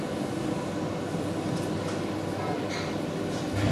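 Steady mechanical hum and hiss of a professional kitchen's background, with a couple of faint light taps near the end.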